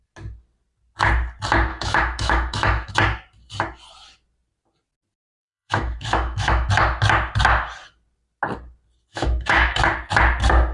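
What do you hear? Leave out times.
Kitchen knife chopping an onion on a wooden cutting board.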